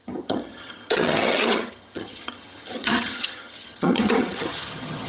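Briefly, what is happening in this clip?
Cordless drill driving 2-inch deck screws into plywood and a wooden cleat.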